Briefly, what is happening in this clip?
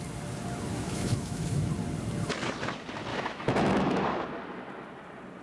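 Heavy rain pouring down in a thunderstorm, with thunder rumbling.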